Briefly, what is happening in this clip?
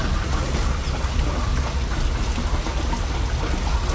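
Steady rain falling, with rainwater from the roof running out of a downpipe into a drain.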